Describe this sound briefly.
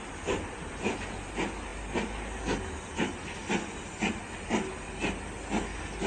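Steam locomotive working slowly while shunting.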